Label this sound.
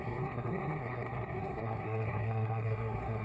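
motorcycle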